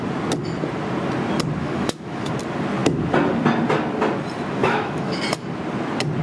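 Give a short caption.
Heavy cleaver chopping through cooked Alaskan king crab legs on a thick wooden chopping block.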